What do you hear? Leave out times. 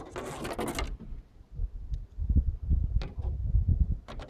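A stick scraping and rustling in irregular bursts as a cat plays with it, several bursts carrying a low rumble.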